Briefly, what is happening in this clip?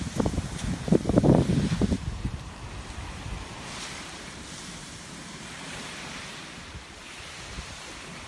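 Small waves washing onto a sandy beach.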